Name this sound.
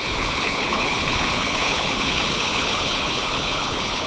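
river rapids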